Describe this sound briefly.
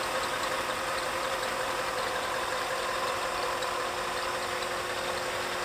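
Scania R730's V8 diesel engine idling steadily.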